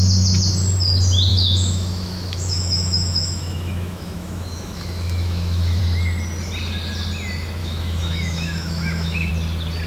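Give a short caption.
Woodland songbirds singing.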